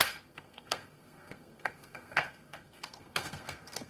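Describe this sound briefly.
Irregular clicks, taps and a few sharper knocks of hard plastic 3D-printed clock frame parts being handled and pressed together as axles are fitted into their bearings.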